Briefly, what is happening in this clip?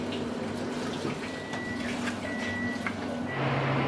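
Eggs cracked by hand and separated over stainless-steel pans, with sharp shell cracks and clicks, over a steady hum and rushing noise.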